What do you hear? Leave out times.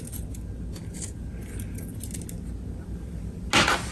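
Salt and pepper sprinkled by hand over raw pork belly slices in a tray: faint scattered ticks of grains landing.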